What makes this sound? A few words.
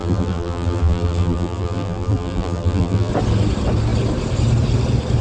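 diesel locomotive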